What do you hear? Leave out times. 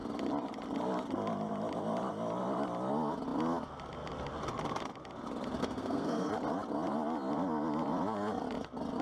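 Yamaha YZ125's single-cylinder two-stroke engine revving hard and falling back again and again as the bike is ridden over a rough dirt trail, with a few sharp knocks along the way.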